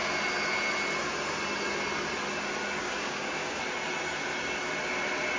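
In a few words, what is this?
robot vacuum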